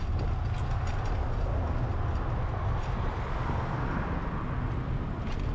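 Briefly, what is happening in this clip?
Steady rumble of wind on the microphone of a bike-mounted camera while riding along a city street, with road traffic around.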